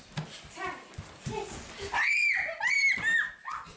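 Children shrieking: two high-pitched squeals in the second half, during a chasing game. Before them, low thumps of bare feet running on a wooden floor.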